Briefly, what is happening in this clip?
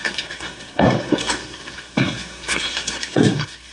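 Dining-table clatter of dishes and wooden furniture: a few separate knocks and thuds.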